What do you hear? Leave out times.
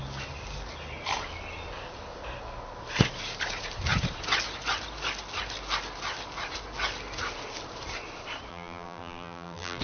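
Boxer dog running flat out on grass.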